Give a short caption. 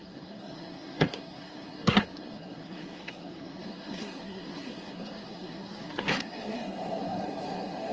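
Propane camp stove burner running steadily under a pan, with sharp clicks and knocks from a knife and utensils on a cutting board.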